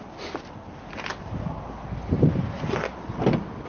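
A BMW 3 Series driver's door being handled and opened, heard as a string of irregular short clicks and knocks, several with a low thud, the last near the end.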